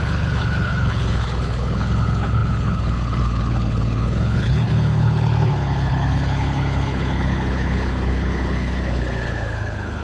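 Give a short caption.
DeLorean DMC-12's PRV V6 pulling away and accelerating, the revs rising, falling back and climbing again, with a high whine that follows the revs.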